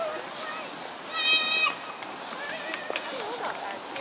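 A young child's high-pitched call, one flat note held for about half a second around one and a half seconds in, with faint children's voices in the background.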